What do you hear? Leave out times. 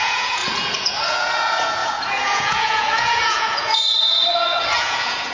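High children's voices shouting and calling out almost without a break, echoing in a gymnasium, with a few sharp thuds of a dodgeball being caught, thrown or bouncing off the wooden floor.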